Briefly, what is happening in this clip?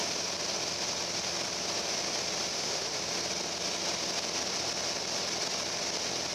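Piper Cherokee Arrow's piston engine and propeller heard inside the cabin in level cruise.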